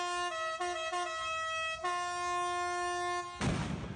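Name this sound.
air horn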